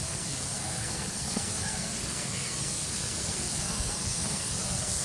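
Steady outdoor background noise: an even hiss over a low rumble, with no distinct event standing out.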